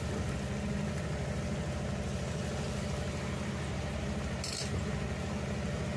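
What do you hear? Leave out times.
Gulgule, balls of sweet curd-and-rice dough, deep-frying in hot refined oil in a kadhai.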